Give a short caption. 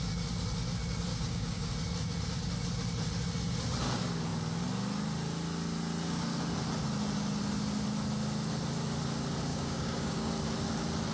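Top Fuel dragster's supercharged nitromethane Hemi V8 running in a pit warm-up.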